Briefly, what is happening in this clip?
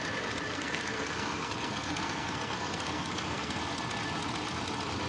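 An engine running steadily at a constant speed, with a faint high whine now and then.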